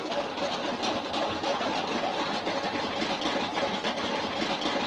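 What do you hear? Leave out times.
Film projector running with a steady, rapid mechanical clatter.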